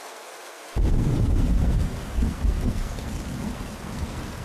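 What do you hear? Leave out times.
Steady rain hiss.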